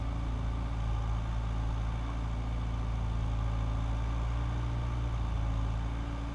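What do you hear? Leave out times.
Case CX60C excavator's diesel engine running steadily while its boom and bucket work the soil.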